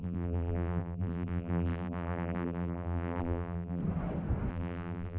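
Stromboli volcano's active crater heard from its rim: a continuous low rushing rumble of venting gas that rises and falls in irregular surges every second or so.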